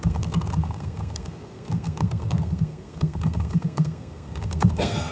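Laptop keyboard typing: irregular keystrokes, each a click with a dull low thud, in short runs.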